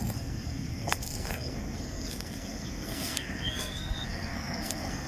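Rural outdoor ambience: faint bird calls, with a thin whistle about three and a half seconds in, over a low rumble and a few light clicks.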